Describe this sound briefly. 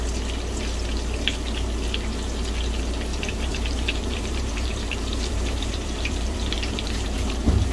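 Vegetables sizzling and crackling on a tray roasting in a hot oven: a steady hiss full of fine pops over a low hum.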